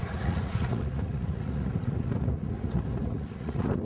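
Steady wind buffeting the microphone on a small rowing dory out on choppy water, with waves washing against the boat underneath.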